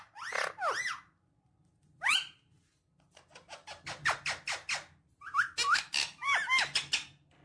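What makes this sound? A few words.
parakeet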